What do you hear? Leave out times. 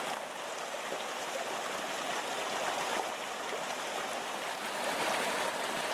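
Water cascading over rocks in a small stream or waterfall, a steady rushing and splashing.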